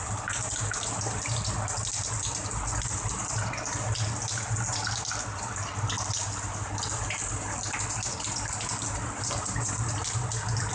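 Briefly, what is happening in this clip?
Light drizzle falling on a pond and wet grass: a steady hiss with many small drop patters.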